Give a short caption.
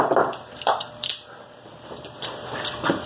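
Sharp metal clicks and knocks from hand tools worked on a seized screw in an outboard motor's lower unit held in a bench vise.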